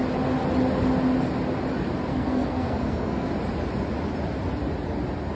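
MBTA Green Line light-rail train rolling along an underground station platform: a steady rumble of wheels on rail, with a low steady hum that fades out about halfway through.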